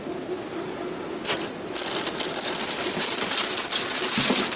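Plastic packaging crinkling as bagged plastic model-kit sprues are handled and lifted out of a cardboard box. It is mostly quiet with one brief rustle in the first two seconds, then crinkles steadily and grows louder toward the end.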